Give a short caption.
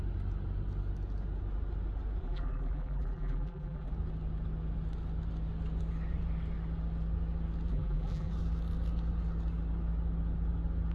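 Car cabin noise while driving: a steady drone of engine and tyres on the road.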